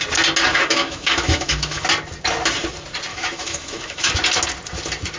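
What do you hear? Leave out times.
DeepCool PF350 power supply's cable bundle and plastic connectors being pushed through the openings of a PC case: irregular rustling, scraping and clicking as the cables rub and knock against the case edges.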